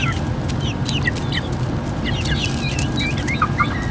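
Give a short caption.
Backyard chickens, including 11-week-old chicks, clucking and giving short high peeps as they forage and peck.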